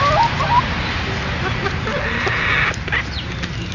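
A small flock of young chickens feeding: short, wavering chirps and clucks in the first second, then a few sharp taps near the end as beaks peck at chopped greens on a concrete stone, over a steady low rumble.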